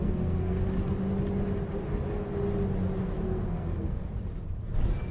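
Mercedes-Benz O500M city bus engine running under way, heard from inside the bus. Its steady hum eases off about four seconds in, and a sharp knock comes about a second later.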